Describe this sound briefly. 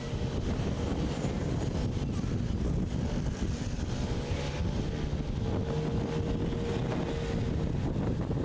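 Wind buffeting the microphone of a moving vehicle, with road and engine rumble underneath.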